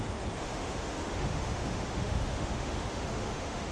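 Ocean surf, a steady rush of breaking and washing waves.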